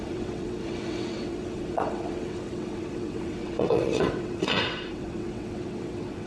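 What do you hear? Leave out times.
Eggs knocking against a metal pan as they are set into simmering water.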